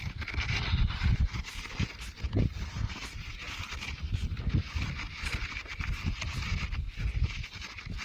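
Footsteps in sandals on a sandy dirt track at a walking pace, with scattered soft thumps and a steady hiss behind them.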